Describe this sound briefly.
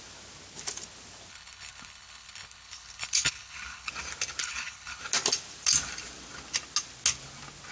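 Large hand brayer rolled over black paint on a gel printing plate: a faint low rumble while it rolls, with scattered sharp clicks and ticks.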